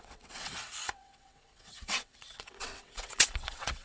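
A few sharp knocks and light rubbing as an aluminum keyboard is handled and its wrist rest is slid into the groove along its front edge, then set down on the desk. The sharpest knock comes about three and a half seconds in.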